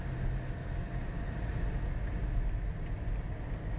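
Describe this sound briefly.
Steady road noise inside a moving car's cabin: a low rumble of tyres on the road mixed with engine hum.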